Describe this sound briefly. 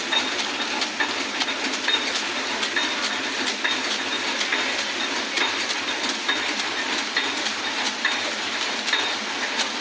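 Industrial pillow-pack (flow-wrap) machine running steadily: a continuous mechanical clatter with many small clicks as it wraps and cuts packs.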